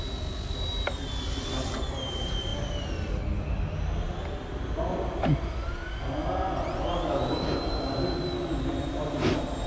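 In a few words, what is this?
RC helicopter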